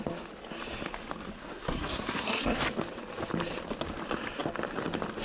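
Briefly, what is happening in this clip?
Mountain bike rolling down a rocky, stony trail: tyres crunching over loose stones, with many short clicks and knocks as the bike rattles over the bumps.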